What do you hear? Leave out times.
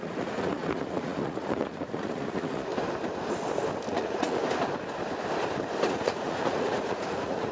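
Class 108 diesel multiple unit running along the line, heard from an open carriage window: a steady rush of wheel and track noise.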